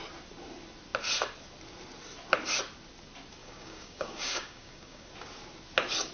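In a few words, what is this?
knife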